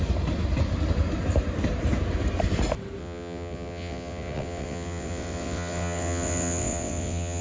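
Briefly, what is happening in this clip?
TGV inOui high-speed train rolling past close by, with a low rumble and wheel clatter over the rail joints.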